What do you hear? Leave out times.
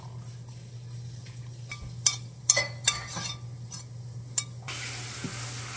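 Kitchen cooking sounds.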